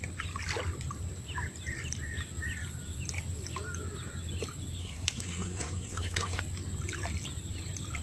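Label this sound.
water sloshing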